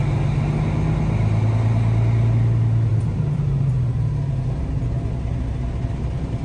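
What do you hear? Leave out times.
Heavy diesel semi-truck engine running at low speed, heard from inside the cab as a loud, steady low drone; its pitch rises and falls a little as the truck creeps forward in line.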